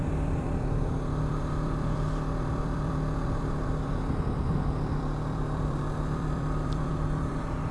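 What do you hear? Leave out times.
Yamaha YZF-R3's stock parallel-twin engine running at a steady cruising speed, its pitch holding level, with wind rushing over the helmet microphone.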